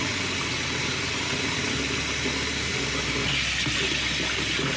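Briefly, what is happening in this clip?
Kitchen faucet running steadily into a stainless steel sink while shrimp are rinsed and picked clean by hand in a bowl, with a few light knocks.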